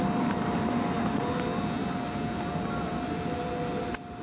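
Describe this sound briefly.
Steady running noise of an HB-E300 series diesel-hybrid railcar, a constant hum with a steady whine over it and a few light clicks.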